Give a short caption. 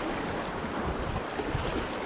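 Small sea waves washing and lapping against shoreline rocks.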